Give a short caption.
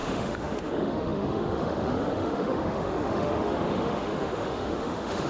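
Surf breaking and washing up a sandy beach, with wind on the microphone.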